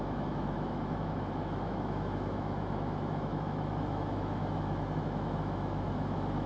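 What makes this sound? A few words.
diesel train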